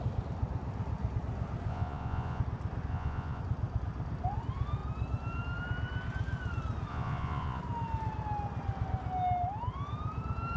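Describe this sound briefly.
A 2005 Suzuki Boulevard C50's 805 cc V-twin idling at a standstill.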